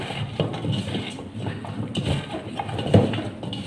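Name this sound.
steel bowl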